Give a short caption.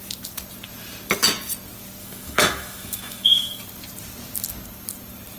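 Kitchen knife cutting a hilsa into steaks on a wooden cutting board.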